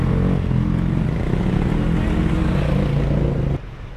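Competition trials motorcycle engine working a section, its note rising and falling with the throttle. Just before the end it drops off abruptly to a quieter, more distant engine sound.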